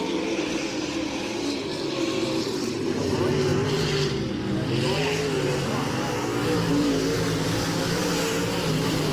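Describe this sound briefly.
Several dirt modified race cars' V8 engines running around the track together, their pitches rising and falling as the cars accelerate and lift.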